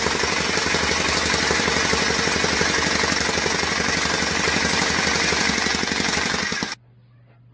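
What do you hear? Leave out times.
Handheld electric demolition hammer (jackhammer) running with rapid, steady hammering.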